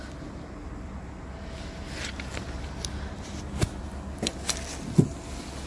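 Low steady rumble with a scattered series of short light clicks and taps, mostly in the second half, from a handheld phone being moved about.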